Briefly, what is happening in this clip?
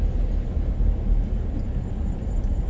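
Car driving on a paved road, heard from inside the cabin: a steady low rumble of engine and tyre noise.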